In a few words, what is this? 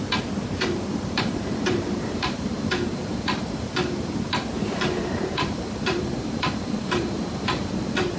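cuckoo clock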